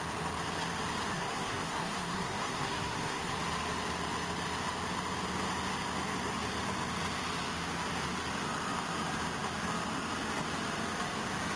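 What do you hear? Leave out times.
Heavy diesel engines of Caterpillar D10 pushcat dozers and a 651B wheel tractor scraper, working under load as the dozers push the scraper through its cut. It is a loud, steady drone that holds without a break.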